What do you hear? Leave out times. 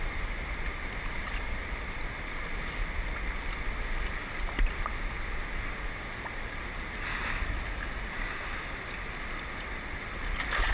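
River water flowing and lapping against a rocky bank, a steady rush, with low rumbling on the microphone.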